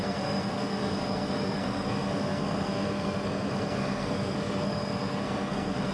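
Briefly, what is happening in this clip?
Helicopter in flight, heard from inside the cabin: the engine and rotor make a loud, steady drone, with a constant hum and a thin high-pitched whine above it.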